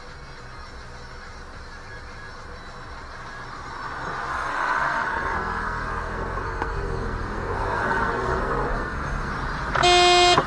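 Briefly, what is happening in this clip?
Road and engine noise of traffic that grows louder.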